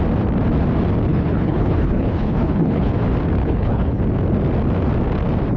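Steady wind rush on a helmet-mounted camera's microphone during a fast mountain bike descent, mixed with the tyres rumbling over a loose gravel track.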